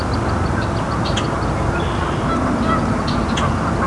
Mouth of the White River, W. Hanson St. near Thompson St., Whitehall, MI, USA - Saturday Serenade
A large variety of waterfowl and songbirds call to each other. A family passes by, including two children with scooters, headed to one of the many nearby parks. To the west, across White Lake, Montague's fire siren sounds to mark 12 noon. Stereo and shotgun mics (Audio-Technica, AT-822 & DAK UEM-83R), recorded via Sony MDs (MZ-NF810 & MZ-R700, pre-amps) and Tascam DR-60DmkII.
30 April, 11:55